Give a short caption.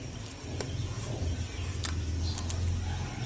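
Spatula stirring tomato sauce in a metal pot, with scraping and a few sharp knocks against the pot.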